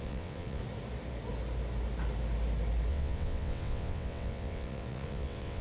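A low rumble that swells for a couple of seconds in the middle and then eases off.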